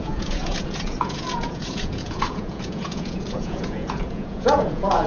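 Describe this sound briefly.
Pickleball rally: paddles popping against the hard plastic ball.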